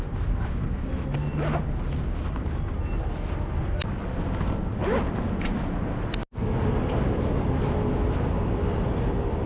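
City street traffic noise with wind buffeting the microphone; the sound cuts out for an instant about six and a half seconds in.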